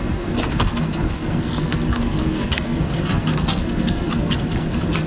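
Air bubbles gurgling up through coolant in a spill-free funnel as the cooling system is bled, heard as scattered small irregular pops over a steady low hum. The bubbles show that air is still trapped in the cooling system.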